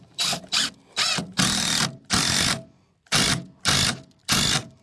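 DeWalt cordless impact driver hammering a long wood screw into a pine roost in about a dozen short bursts, with one longer run about one and a half seconds in, until the screw seats.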